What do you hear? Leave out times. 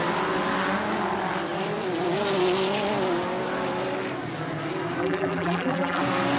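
Several midget race car engines running at racing speed on a dirt oval, their engine notes rising and falling as the cars pass and circle the track.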